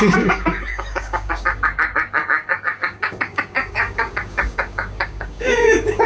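A man laughing hard: a long, rapid run of short laugh pulses, about six a second, with a louder, drawn-out laugh near the end.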